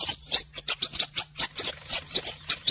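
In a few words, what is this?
baby birds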